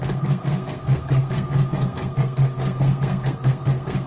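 CNY E960 computerised embroidery machine stitching a test design: a fast, even beat of needle strokes over a steady motor hum. It is running smoothly with no trouble after repair of a jam.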